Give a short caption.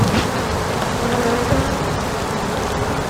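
Honeybees buzzing steadily around an open hive, the hum of many bees together with single bees' buzzes wavering in and out.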